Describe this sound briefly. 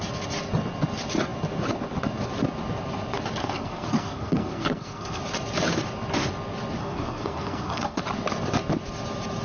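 Cardboard boxes being opened and handled, with scattered light knocks and clicks as boxes and plastic security cameras are set down on a counter, over a faint steady hum.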